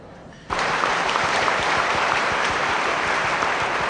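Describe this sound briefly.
Audience applauding.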